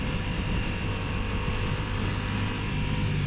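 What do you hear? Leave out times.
Yamaha motorcycle engine running at road speed under the rider, with wind rush on the helmet-mounted microphone; the engine note rises and falls gently as the throttle is opened and eased.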